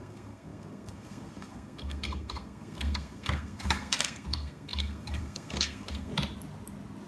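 Typing on a computer keyboard: a quick, uneven run of about a dozen keystrokes that starts about one and a half seconds in and stops shortly before the end.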